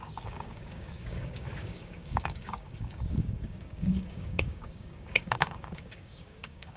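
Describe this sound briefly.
Scattered sharp clicks and taps with some soft rustling, from lengths of braided cable being handled and laid down on a rubber mat.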